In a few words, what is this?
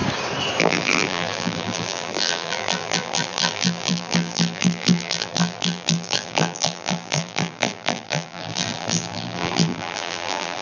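pestle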